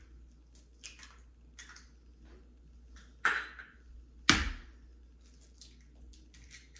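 Raw eggs being cracked on the rim of a stainless steel mixing bowl: two sharp knocks about three and a half and four and a half seconds in, with small clicks of shell being pulled apart between them.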